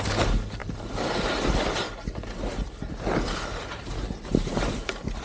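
Skis scraping and chattering over firm moguls, the hiss surging with each turn about once a second, with a few sharp clicks and a low rumble of wind on the camera microphone.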